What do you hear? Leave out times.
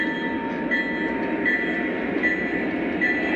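Lionel Legacy O-gauge Norfolk Southern diesel locomotives running under their onboard sound system, with a steady engine rumble and rolling noise on the three-rail track.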